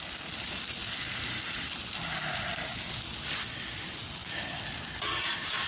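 Food sizzling on a Blackstone flat-top griddle, a steady hiss, with metal spatulas scraping on the griddle top about four and a half seconds in as filling is scooped onto a tortilla.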